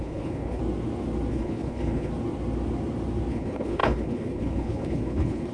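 Steady low kitchen hum with a faint hiss, and one sharp clink of a utensil against a frying pan about three and a half seconds in.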